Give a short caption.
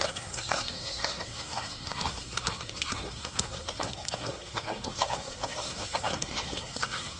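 A sow and her piglets feeding on treats: pig grunts and short high squeals over constant chewing, snuffling and rooting in the dirt.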